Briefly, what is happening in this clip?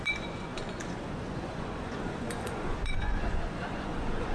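Glass bottles hanging in a tree clinking against each other: scattered sharp clinks, several with a short bright ring, over a steady low rumble.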